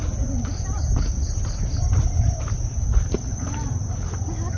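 A steady, high-pitched insect chorus with footsteps on a path and faint distant voices.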